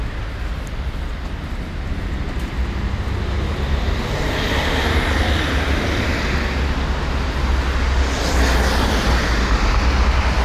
Ascolto il tuo cuore, città. I listen to your heart, city. Several chapters **SCROLL DOWN FOR ALL RECORDINGS** - Round Noon bells on September 8th, Tuesday in the time of COVID19 Soundwalk
"Round Noon bells on September 8th, Tuesday in the time of COVID19" Soundwalk
Chapter CXXX of Ascolto il tuo cuore, città. I listen to your heart, city
Tuesday, September 8st, 2020, San Salvario district Turin, walking to Corso Vittorio Emanuele II and back, five months and twenty-nine days after the first soundwalk (March 10th) during the night of closure by the law of all the public places due to the epidemic of COVID19.
Start at 11:51 a.m. end at 00:17 p.m. duration of recording 25’46”
The entire path is associated with a synchronized GPS track recorded in the (kmz, kml, gpx) files downloadable here:
Piemonte, Italia